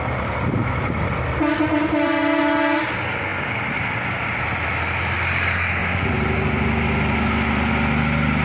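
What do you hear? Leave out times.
Semi-truck diesel engines running under load on a climb, the engine note shifting in steps several times.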